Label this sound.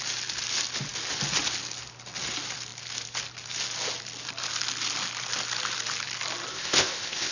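plastic bag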